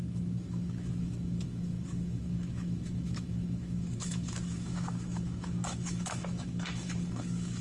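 Paper page of a picture book being handled and turned, a cluster of short crisp rustles and clicks from about halfway through, over a steady low hum.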